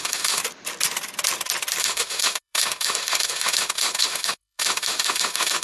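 Typewriter keys clacking in quick runs, about four or five strikes a second, broken by two brief pauses and stopping just before the end.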